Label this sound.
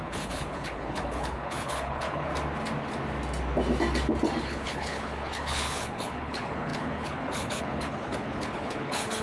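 spray can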